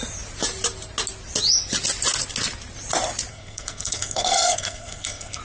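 Metal spatula scraping and tapping against a wok (kadai) as thick periwinkle curry is scooped out into a steel bowl: a scattered run of light, sharp clicks and taps.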